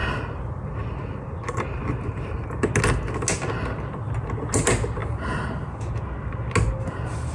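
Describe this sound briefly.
Sharp mechanical clicks and clacks as a key is fitted and turned in a golf cart's dashboard key switch, with the braided keychain knocking against the dash. The clicks come singly and in pairs, spread out.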